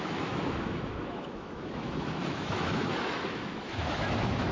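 Small sea waves breaking and washing up a pebble shore, the surf swelling and falling back, with wind buffeting the microphone.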